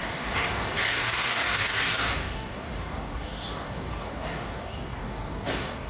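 A loud hiss lasting about a second and a half, starting about half a second in, over a steady low background murmur.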